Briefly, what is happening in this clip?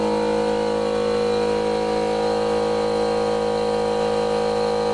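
Electric air compressor running steadily to fill its tank for a nail gun.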